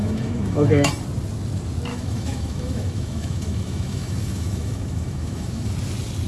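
Steady sizzling of a wagyu fillet steak cooking on a hot teppanyaki griddle.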